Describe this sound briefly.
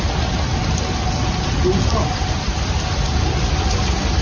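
Steady rain falling, with a low rumble underneath.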